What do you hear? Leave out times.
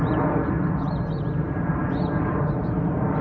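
Twin-engine jet airliner climbing out overhead after takeoff: a steady engine rumble with a high whine whose pitch slowly falls.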